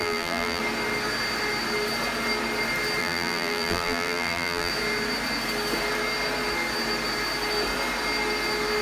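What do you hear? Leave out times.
Oreck XL upright vacuum cleaner running steadily while pushed over carpet, a constant motor whine over airflow noise.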